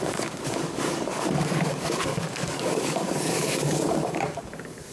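Rustling and light scraping of hands rummaging through popcorn packing fill in a cardboard box and drawing out paper, with scattered small taps; it dies down near the end.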